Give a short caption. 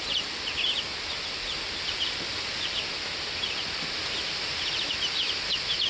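Two-week-old baby chicks peeping: many short, high chirps in quick succession, each sliding down in pitch.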